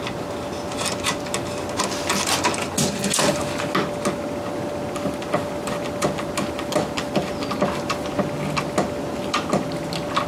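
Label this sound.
screwdriver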